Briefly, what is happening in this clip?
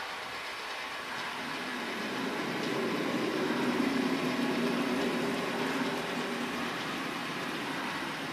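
Motor-driven twin-turntable pantograph drawing machine running: a steady mechanical rumble and whir from its turntables and wooden linkage as the pen traces lines.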